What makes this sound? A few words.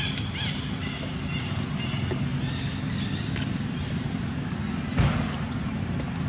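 ambience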